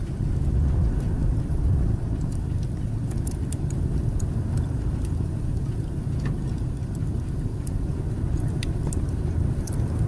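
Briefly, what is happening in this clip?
Wood fire burning in a fireplace: a steady low rumble of the flames with scattered sharp crackles and pops from the burning logs.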